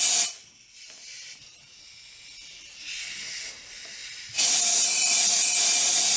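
Compressed air blasting from an air blow gun into a small tubeless tiller tire with the valve stem out, trying to seat the bead. The loud hiss cuts off about half a second in, leaving a weaker hiss, then comes back loudly about four and a half seconds in.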